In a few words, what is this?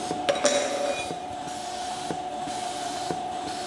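milking machine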